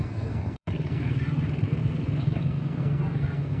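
Outdoor crowd chatter over a steady low hum, broken by a brief dropout about a second in; a man starts talking right at the end.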